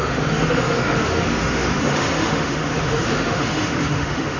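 Kubota M6040SU tractor's diesel engine running hard under load while stuck, its rear tyres spinning in loose dirt; the engine grows louder about half a second in.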